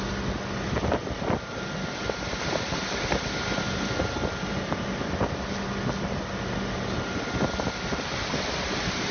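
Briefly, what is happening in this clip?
Ski boat's engine running steadily at towing speed, with wind buffeting the microphone and the rush of water from the wake.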